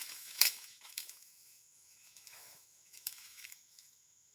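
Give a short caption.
Footsteps crunching through dry leaf litter and twigs.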